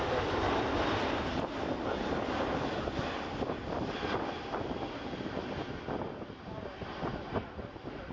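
Airbus A380's four Engine Alliance GP7200 turbofans at takeoff thrust as the airliner climbs out after departure: a loud, steady rushing jet noise that fades somewhat in the second half.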